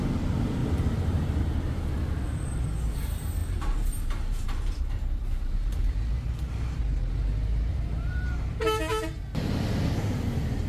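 Truck engine running steadily, heard from inside the cab while driving, with a short vehicle horn blast about eight and a half seconds in.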